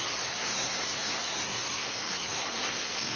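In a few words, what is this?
stream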